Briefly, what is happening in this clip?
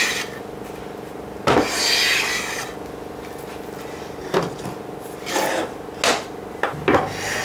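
Small wooden-bodied hand plane taking shavings off the edges of a walnut and white oak serving tray. Short scraping strokes come again and again, with sharp knocks in between as the plane and tray bump the bench.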